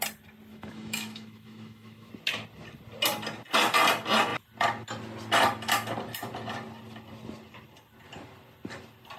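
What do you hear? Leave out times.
Metal parts of a chop saw's vise and fence being fitted to its cast base: scattered clinks, taps and scraping of steel on steel and a wrench on a nut.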